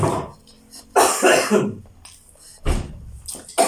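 A woman coughing three times while eating: a longer cough about a second in, then two short, sharp coughs.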